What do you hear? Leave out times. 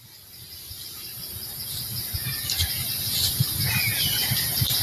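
Outdoor ambience of insects buzzing in a steady, high, pulsing drone with scattered bird chirps.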